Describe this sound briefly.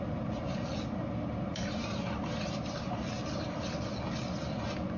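Metal spoon stirring and scraping through chicken paprikash with dumplings in a stainless steel pan, as a steady scraping rub. Three sharp clicks of the spoon striking the pan.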